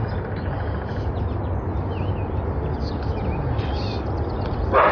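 Birds chirping and calling over a steady low rumble. About four and a half seconds in, one short, loud call stands out above the rest.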